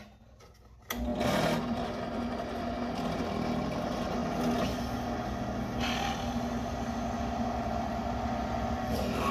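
WEN benchtop drill press switched on about a second in, its motor then running steadily.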